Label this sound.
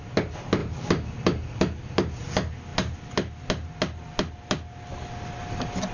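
hammer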